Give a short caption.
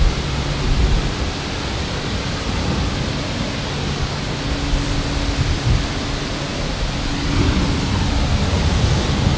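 Karcher K4 pressure washer spraying water onto car bodywork: a loud steady hiss of the jet with a low hum underneath.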